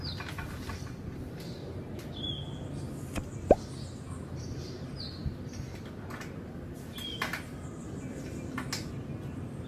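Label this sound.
bird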